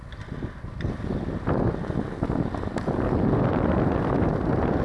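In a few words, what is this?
wind noise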